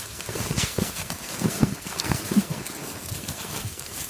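Irregular footfalls crunching and thumping in fresh snow, faint, with a few louder steps about one and two and a half seconds in.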